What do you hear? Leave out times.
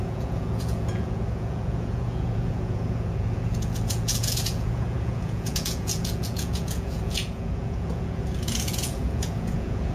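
Small knife slicing pieces off a raw beetroot held in the hand, with scattered short clicks as the cuts go through and slices drop onto a ceramic plate. A steady low hum runs underneath.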